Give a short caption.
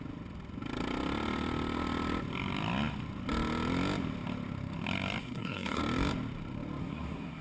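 Single-cylinder dirt bike engine heard from the rider's helmet, revving up and dropping back again and again as the throttle is worked along a rough trail, with rattling from the bike over the bumps.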